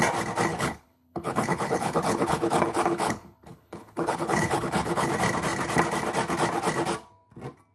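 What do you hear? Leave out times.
Raw peeled potato being grated on a stainless steel box grater.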